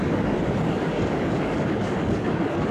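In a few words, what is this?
steam train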